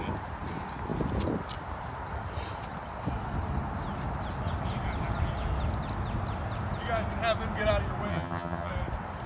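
Footsteps of someone walking over grass and pavement, with a steady low wind rumble on the microphone and faint voices in the distance for about the last two seconds.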